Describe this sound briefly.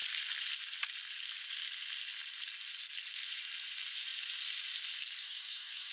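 Chopped tomatoes and chilies sizzling steadily in a small frying pan over a portable gas stove, stirred with a wooden spatula, with a few faint taps.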